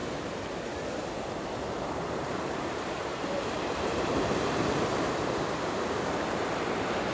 Yilan County, Taiwan - the waves
Sound of the waves, In the beach, Hot weather
Zoom H6 MS+ Rode NT4